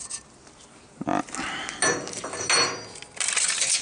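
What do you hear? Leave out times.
Scattered scrapes, taps and clinks of a flat steel bar and hand tools being handled on a steel workbench while the bar is measured and marked out. There are two short bursts of ringing metal clinks.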